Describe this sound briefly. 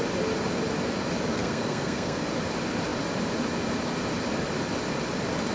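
Steady cabin noise inside an Airbus A380-861 taxiing on the ground: a constant rushing hiss of cabin air conditioning and the four Engine Alliance GP7270 engines at taxi power, over a low rumble.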